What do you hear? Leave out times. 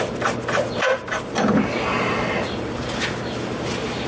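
Scattered metallic clinks and knocks of a nut, subframe collar and tools being handled at a car's subframe bolt.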